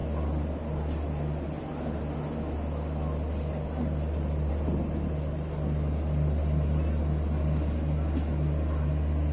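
Steady low engine drone inside a passenger train coach: a deep, constant hum with a slightly higher tone that wavers on and off.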